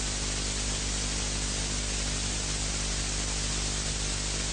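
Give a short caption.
Steady hiss with a low electrical hum underneath, unchanging throughout: the soundtrack's own background noise, with no distinct event.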